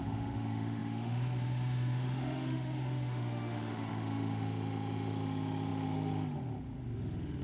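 Four-wheel-drive engines revving hard under load as a Mitsubishi Pajero V6 tows another Pajero up a muddy rut on a recovery strap. The revs climb near the start, hold high, then fall away about six and a half seconds in.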